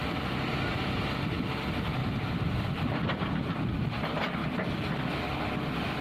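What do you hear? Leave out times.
Hyundai crawler excavator's diesel engine running steadily under load while it digs soil.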